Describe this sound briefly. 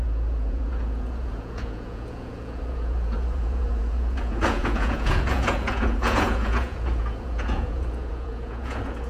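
Hyundai R170W wheel excavator's diesel engine running with a steady low rumble as it digs earth and rock and loads a dump truck. Bursts of clattering and knocking from the steel bucket scraping and striking rocky soil and the load tipping out come several times over the steady engine sound.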